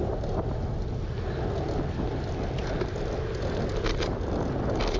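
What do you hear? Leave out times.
Wind buffeting an action camera's microphone while it moves, a steady low rumble.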